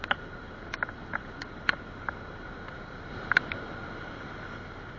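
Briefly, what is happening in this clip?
Steady hiss of surf breaking on rocks, with a dozen or more sharp, irregular clicks and knocks from the fishing rod and spinning reel being handled during a cast and retrieve.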